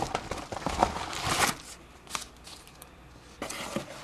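Crinkling and rustling of a yellow padded paper mailer envelope as hands dig around inside it, heaviest for the first two seconds, then a few lighter, shorter rustles.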